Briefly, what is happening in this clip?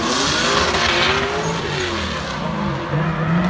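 Drift car with a Toyota 2JZ straight-six engine sliding under power, its revs swinging up and down in repeated sweeps and held steadier in the later part, with tyres squealing through the slides.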